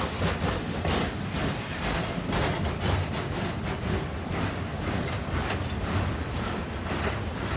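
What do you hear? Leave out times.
Railroad flatcars rolling past close by, wheels clicking steadily over the rail joints.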